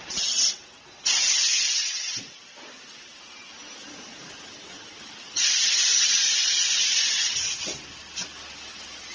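Conveyor vacuum packaging machine letting out loud bursts of air hiss: a short one just after the start, a second of about a second soon after, and a longer one of about two seconds past the middle, with a lower steady machine noise between them.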